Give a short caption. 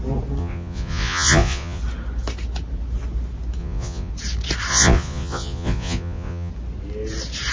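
Paper trading cards being handled.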